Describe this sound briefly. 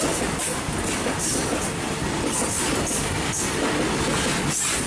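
Freight wagons of a goods train rolling past at close range: a loud, steady clatter of steel wheels on the rails that runs on without a break.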